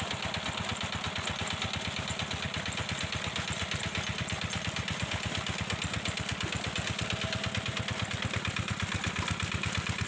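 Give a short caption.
Engine of a two-wheel walk-behind hand tractor running steadily with a rapid, even chugging pulse as it ploughs a flooded rice paddy.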